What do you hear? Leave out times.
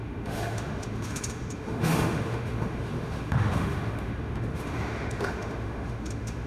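Basketball shooting drill with a ball-return rebounding machine: the ball hits the rim and net and the machine fires it back out.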